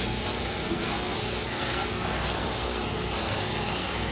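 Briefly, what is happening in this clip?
1/8-scale electric RC buggies racing on a clay track, their motors whining up and down in short sweeps as they accelerate and brake, over steady outdoor background noise.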